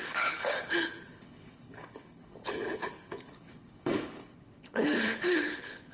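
A woman whimpering and breathing hard in short, broken bursts, in pain and distress from the burn of extremely spicy fire noodles. A sudden sharp sound comes about three and a half seconds in.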